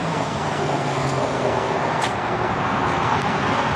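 Steady, really loud road-traffic noise, with a low hum that fades out about one and a half seconds in.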